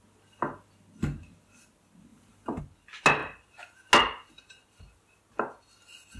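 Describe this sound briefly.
Wooden rolling pin rolling out pizza dough on a silicone baking mat: a string of about nine sharp knocks and short rolling strokes at irregular intervals.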